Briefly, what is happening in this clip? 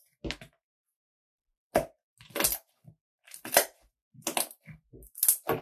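Soft slime squeezed, folded and pressed by hand against a wooden tabletop. Each squeeze gives a short burst of sound, about eight in all, with silence between them.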